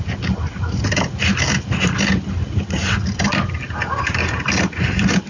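Scissors cutting open a plastic laundry-detergent refill pouch: faint, irregular crinkling of the plastic and small clicks of the blades.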